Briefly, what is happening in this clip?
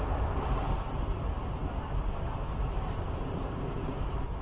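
Steady low rumble of a moving train heard from inside the carriage, its wheels running on the rails, with a few faint clicks.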